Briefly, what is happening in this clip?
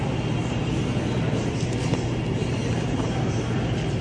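Steady low hum and rumble of supermarket background noise, with a few faint clicks.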